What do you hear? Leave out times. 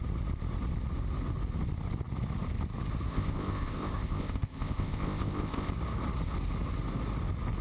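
Steady loud wind rumble buffeting the microphone of a skier's point-of-view camera at speed, over the hiss of skis running on packed snow.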